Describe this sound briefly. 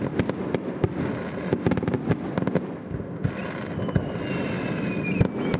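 Fireworks display in full swing: dense, continuous bangs and crackles of bursting shells.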